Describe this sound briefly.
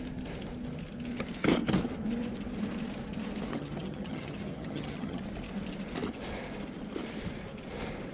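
Bicycle tyres rolling over the wooden plank deck of a footbridge.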